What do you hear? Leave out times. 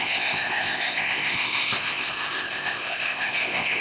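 Large-scale garden railway train of a model Yx-class steam locomotive running along the track: a steady hiss of wheels on rail that grows gradually louder.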